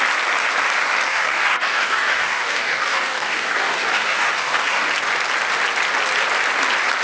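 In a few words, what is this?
applause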